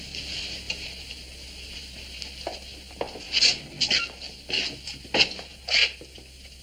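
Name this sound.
footsteps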